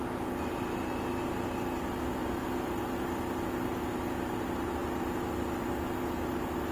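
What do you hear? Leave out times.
Bosch IDS 2.1 heat pump's outdoor unit running steadily, its variable-speed inverter compressor and condenser fan giving a constant hum with several held tones. The compressor is settling at a speed to match the load.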